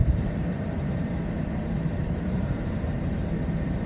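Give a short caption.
Peak Tram funicular car running down its track, heard from inside the car: a steady rumble.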